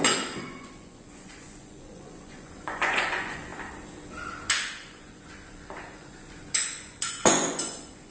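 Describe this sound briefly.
A metal spoon clinking and tapping against ceramic bowls and a ceramic plate while fruit is scooped and served into a fruit salad.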